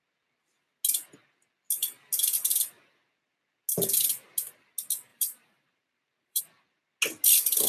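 Socket ratchet wrench clicking in short bursts as it is worked back and forth on a BMX bike's crank bolt, loosening the crank arm to take it off. Near the end the clicking becomes continuous.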